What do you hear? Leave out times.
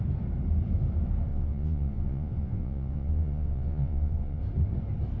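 Steady interior rumble of a Class 156 diesel multiple unit in motion: its underfloor diesel engine and the wheels running on the rails, heard from inside the passenger saloon.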